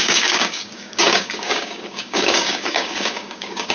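A paper spice packet crinkling and rustling in several short bursts, about one a second, with light clinks as a pinch of crushed nutmeg is taken on a knife tip.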